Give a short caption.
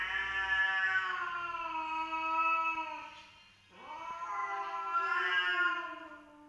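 Adult tomcats caterwauling at each other in a standoff.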